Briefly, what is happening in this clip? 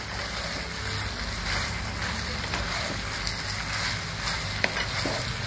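Wooden spatula stirring fried cauliflower florets through thick sauce in a sizzling frying pan, with a couple of light knocks of the spatula against the pan.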